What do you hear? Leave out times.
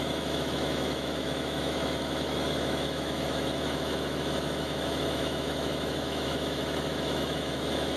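Engine driving a pump, running steadily at about half throttle under automatic throttle control, with the pump under load and building outlet pressure toward its set point.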